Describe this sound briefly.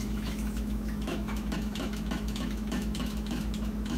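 Wooden spoon stirring soup in an Instant Pot's stainless steel inner pot, knocking irregularly against the pot in light clicks.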